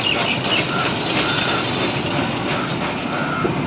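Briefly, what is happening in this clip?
Steady road traffic going by.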